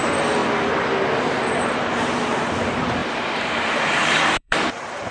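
Engine and traffic noise from the open top deck of a moving tour bus, a steady rumble and hiss that swells briefly before breaking off suddenly near the end to a quieter background.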